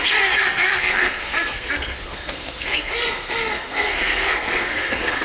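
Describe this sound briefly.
Domestic ducks quacking in rapid runs of calls.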